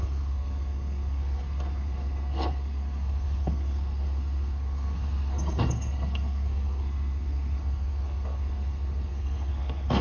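An aluminum small-block cylinder head being flipped over on the bench: a few light clicks, then two sharp knocks in quick succession near the end as the head is set down, over a steady low hum.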